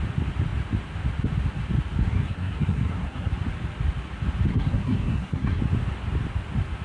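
Air buffeting the microphone: an irregular, fluttering low rumble with a faint steady hiss above it.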